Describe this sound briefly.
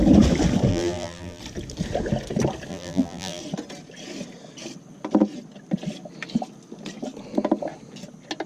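Handling noises on a bass boat.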